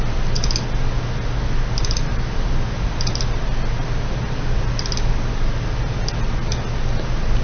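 Computer mouse clicking: quick double-clicks every second or so, then a few single clicks near the end, over a faint steady low hum.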